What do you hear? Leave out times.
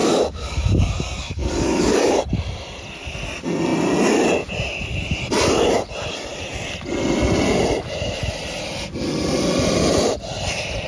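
Indian spectacled cobra hissing inside a cloth bag.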